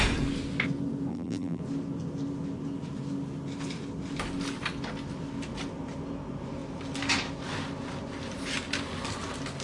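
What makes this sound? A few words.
door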